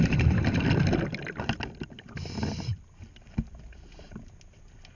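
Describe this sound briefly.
Scuba diver breathing through a regulator underwater.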